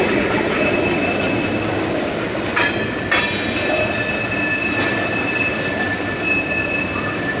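Freight cars (covered hoppers) rolling slowly on curving yard track, the wheels squealing with two steady high tones over the rumble of the wheels. Two sharp clacks about half a second apart, some two and a half seconds in.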